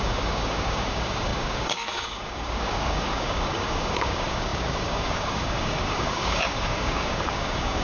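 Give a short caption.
Air rifle firing a line-tethered fishing dart.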